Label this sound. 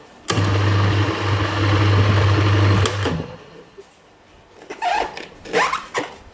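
food processor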